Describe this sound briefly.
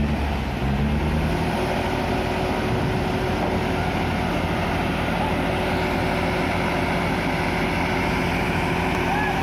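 Loaded Tata truck's diesel engine running as the truck pulls slowly off the ferry ramp and up the bank.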